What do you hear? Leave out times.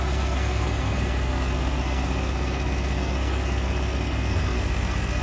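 Tractor-powered wheat thresher running at work, a loud steady drone with a deep low hum from the tractor engine and the thresher drum.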